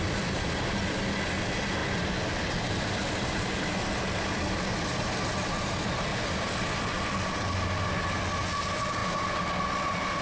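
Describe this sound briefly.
CSX freight train rolling by with steady wheel-on-rail noise.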